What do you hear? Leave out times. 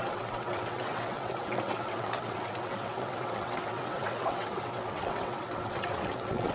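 Drum-style chicken plucker running: its spinning floor tumbles scalded chickens against rubber plucking fingers under a steady spray of water, with a steady motor hum beneath the splashing.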